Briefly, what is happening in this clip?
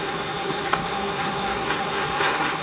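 Nespresso capsule coffee machine running with a steady hum as it brews into a cup of ice.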